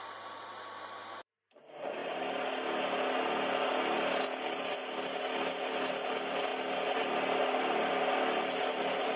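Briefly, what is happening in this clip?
Hacksaw cutting through a nylon bush held in a vice, in quick even strokes, splitting the bush into two halves.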